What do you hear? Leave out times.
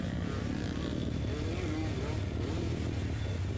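Off-road motorcycle engine revving, its pitch rising and falling repeatedly as the throttle works.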